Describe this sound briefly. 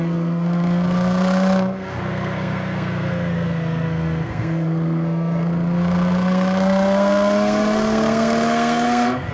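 Audi RS4 engine heard from inside the car.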